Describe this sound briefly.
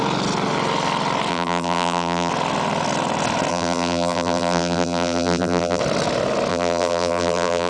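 Scania V8 diesel truck engine running flat out under heavy load, pulling a weight-transfer sled down the track and growing louder as it comes nearer.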